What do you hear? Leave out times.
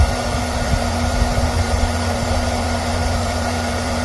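Bauer 20V cordless heat gun running with a steady fan whir and a faint steady tone, blowing hot air through its concentrator nozzle onto a solder heat-shrink connector to shrink its plastic sleeve ends.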